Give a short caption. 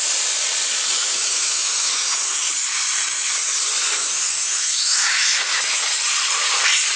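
High-pressure washer jet spraying at close range into a cardboard juice carton, cutting it apart.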